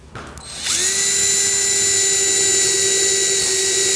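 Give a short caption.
Cordless drill boring a screw hole through a wooden horseshoe.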